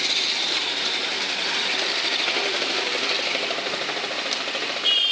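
Busy street traffic, with the engines of motorcycles, scooters and auto-rickshaws running close by. Near the end a short, high vehicle horn sounds.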